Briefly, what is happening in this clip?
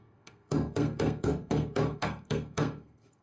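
Hammer striking a steel chisel held against a rusty steel masonry trowel blade, chipping off its hardened white crust.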